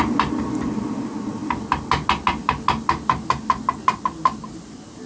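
Nylon mallet tapping on the crank of a Villiers 9D two-stroke engine to split the heated crankcase halves apart. Quick light taps, about five a second, in a short run at the start and a longer one from about one and a half seconds in that fades out.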